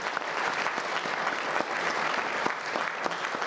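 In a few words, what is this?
applause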